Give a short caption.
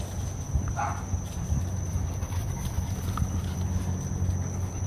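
A wolfdog and a pitbull puppy play-fighting.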